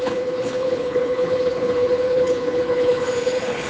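Metro train running, heard from inside the passenger car: a steady rushing rumble with one high, steady whine held over it that stops just before the end.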